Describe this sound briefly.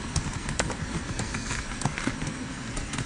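Typing on a computer keyboard.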